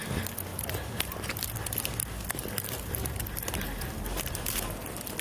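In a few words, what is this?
crackling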